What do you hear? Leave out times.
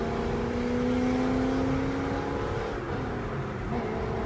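1998 C5 Corvette's LS1 V8, straight-piped through long-tube headers, a catless X-pipe and no mufflers, pulling hard at full throttle. The loud exhaust note climbs in pitch over several runs cut together, heard from a following car.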